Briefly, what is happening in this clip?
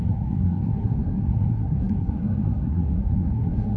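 Airbus A320 cabin noise on approach: a steady low roar of the engines and rushing air, with a steady hum held above it.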